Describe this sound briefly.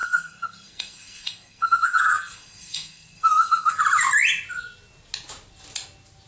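White-rumped shama singing.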